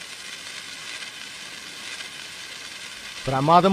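Japanese senkō hanabi hand-held sparkler fizzing with a steady soft hiss, its glowing bead spitting sparks. A voice begins near the end.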